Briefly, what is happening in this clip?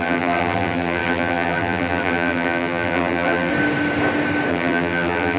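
Automatic PVC film sheet-cutting machine running.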